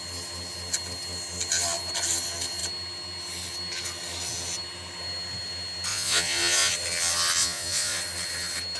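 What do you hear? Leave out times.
Wood lathe running with a steady motor hum and a thin high whine, while sandpaper rubs against the spinning wooden turning in hissy bursts.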